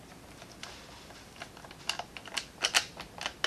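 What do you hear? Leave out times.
Irregular light clicks and ticks of a hand screwdriver tightening the rail screws on a plastic Nerf blaster.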